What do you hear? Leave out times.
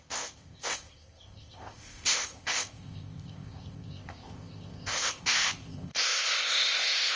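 Compressed-air blow gun blowing off small brush-cutter engine parts.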